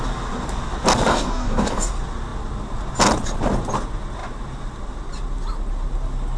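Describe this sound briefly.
A motor vehicle's engine running steadily with a low rumble.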